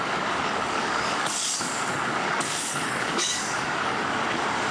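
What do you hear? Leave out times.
Level crossing warning bell ringing steadily while a KiHa 75 diesel railcar set pulls out.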